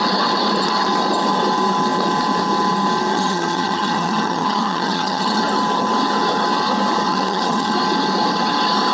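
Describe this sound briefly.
Steady rain pattering on an outdoor nest-camera microphone during a thunderstorm, a dense even hiss of fine rapid drops with a thin steady whine beneath it.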